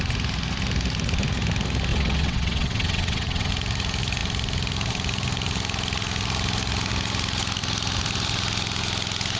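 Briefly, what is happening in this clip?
Evatech Hybrid 22T remote-controlled tracked slope mower running and cutting grass, its small petrol engine holding a steady speed and growing steadily louder as the mower comes closer.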